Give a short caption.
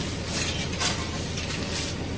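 Rake and fork tines scraping through and flinging loose wood chips, a string of short irregular swishes and scrapes, over a steady low hum.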